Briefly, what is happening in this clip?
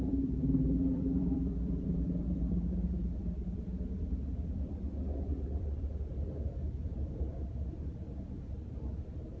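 Steady low rumble and hum inside a car with its engine running.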